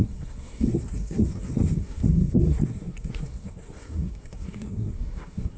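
Irregular soft footfalls on dirt and grass, roughly two a second, as people and animals walk along a farm track.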